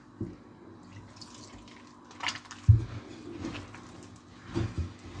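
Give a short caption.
Hands mixing and squeezing flour and water into msemen dough in a bowl: soft, irregular squelching and rustling, with a few sharp knocks.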